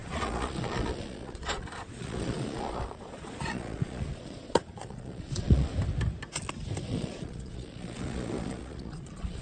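Light metal clinks and taps as a folding aluminium windscreen is set around a mess tin and a metal mug is set down on its lid, over a low fluctuating rumble.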